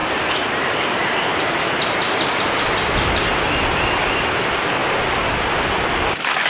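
Steady outdoor ambience of a light breeze rustling, with a few faint, high bird chirps. About six seconds in, the breeze noise drops away and a few sharp clicks and rustles of handling follow.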